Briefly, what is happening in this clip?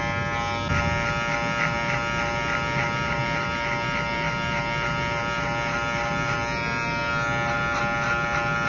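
Electric hair clipper buzzing steadily as it cuts short hair, its tone shifting slightly a couple of times.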